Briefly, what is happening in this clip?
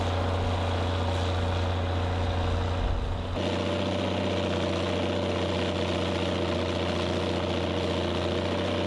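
Ford TW25's turbocharged six-cylinder diesel engine running steadily under heavy load, pulling a Flatlift subsoiler through the ground.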